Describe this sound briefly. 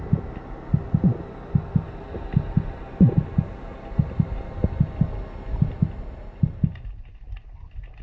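Muffled underwater sound through a camera housing on a speargun: low irregular thumps.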